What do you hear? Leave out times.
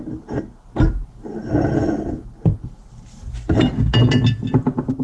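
Metal grinder parts handled on a wooden bench: sharp knocks and clinks as the cast-iron crank handle is set on the shaft.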